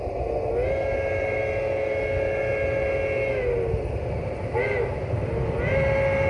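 Chime whistle of a garden-scale geared steam locomotive blowing several notes at once: a long blast, a short toot just under five seconds in, then another long blast about a second later. This finishes the long-long-short-long crossing signal, and each blast bends up in pitch as it starts and sags as it stops. A steady low rumble runs underneath.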